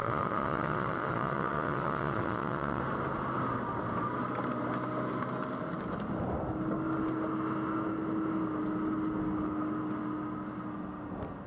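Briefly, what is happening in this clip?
JCB telescopic wheel loader's diesel engine working while loading muck into a spreader.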